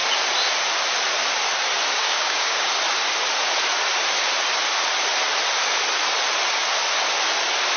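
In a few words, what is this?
ambient noise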